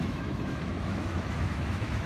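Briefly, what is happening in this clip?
Freight train cars, tank cars and covered hoppers, rolling steadily past close by: a continuous low rumble with the clickety-clack of steel wheels over the rail joints.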